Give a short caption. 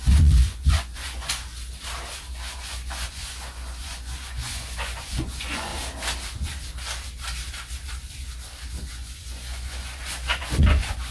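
Grooming tools working through a poodle mix's coat.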